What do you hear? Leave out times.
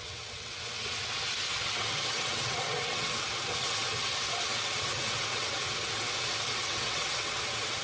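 Enoki mushrooms sizzling in a hot frying pan as they are stirred and turned with metal tongs.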